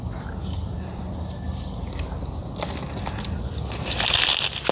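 Steady high-pitched insect drone of crickets over a low outdoor hum, with a few light clicks, then a short loud noisy burst about four seconds in and a sharp click just before the end.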